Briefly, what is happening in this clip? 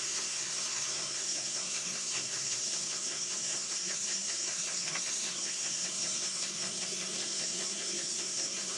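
Band saw with a freshly silver-soldered blade running and cutting through a maple slab: a steady hum and the hiss of the blade in the wood, with a fast, even ticking.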